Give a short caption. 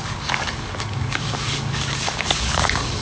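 Plastic mailer and bubble-wrap packaging crinkling and rustling as it is handled and opened, in irregular bursts with brief pauses and a few sharper crackles.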